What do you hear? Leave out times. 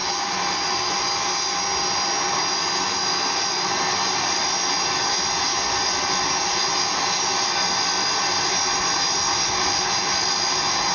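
The twin Rolls-Royce Spey turbofans of a Blackburn Buccaneer running steadily on a ground run: a loud, even jet rush with a steady high-pitched turbine whine over it.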